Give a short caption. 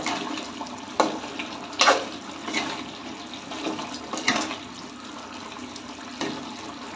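Tomato and potato gravy boiling in a metal pot.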